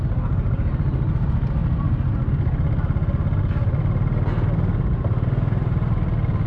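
A small engine idling close by: a steady, low, pulsing rumble that does not change.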